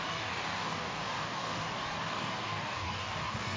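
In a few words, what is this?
tractor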